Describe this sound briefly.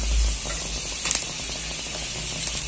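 Pastéis frying in hot oil in a shallow aluminium pan: a steady sizzle with scattered sharp clicks.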